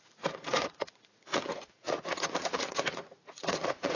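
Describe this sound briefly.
Metal sockets, ratchets and pliers clinking and rattling against each other and the steel toolbox as they are handled. There are sharp single clicks and short bursts of jangling, in an irregular pattern.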